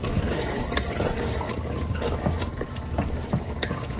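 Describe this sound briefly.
Wooden spatula stirring thick curry in a metal pot: wet scraping and small knocks against the pot, over a steady simmer.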